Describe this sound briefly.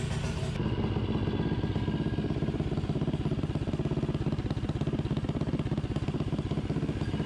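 Tillotson 225 single-cylinder engine on a Mega Moto 80/105 minibike running, freshly fitted with a 28 mm D-slide carburetor on an open velocity stack.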